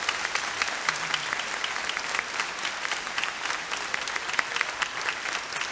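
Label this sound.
crowd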